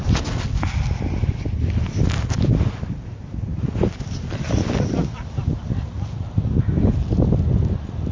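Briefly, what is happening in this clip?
Footsteps crunching irregularly on icy, crusted snow, with wind buffeting the microphone.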